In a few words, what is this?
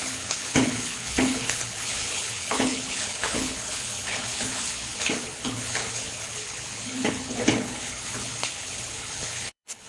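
frying food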